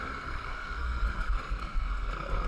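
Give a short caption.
KTM 300 two-stroke dirt bike engine heard from on board, revving up and down over and over as the throttle is worked on the trail. A heavy wind rumble and scattered knocks and clatter from the rough ground run under it.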